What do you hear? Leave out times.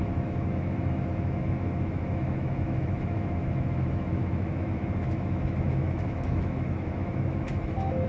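John Deere tractor engine running steadily, heard from inside the closed cab as an even low drone.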